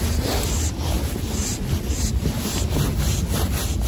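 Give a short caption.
Fly line being stripped in by hand during a retrieve.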